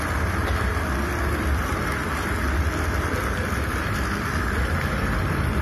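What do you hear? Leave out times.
Model railway track-inspection motor car running along the layout's track: a steady hum from its small electric motor and rolling wheels, over a low rumble.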